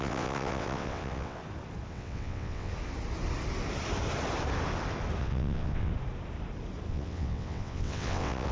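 Ocean surf breaking and washing over a rocky shore, swelling in surges every few seconds, with wind buffeting the microphone.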